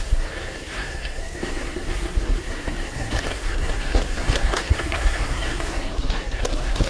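Hardtail mountain bike riding fast down a dirt trail: tyres running over loose dirt and the bike rattling, with scattered sharp clicks and knocks over bumps. A heavy rumble of wind buffets the microphone.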